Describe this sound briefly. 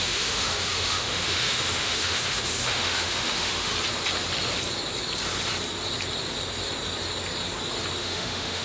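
Garden hose spray nozzle jetting water against a pleated paper Intex pool filter cartridge.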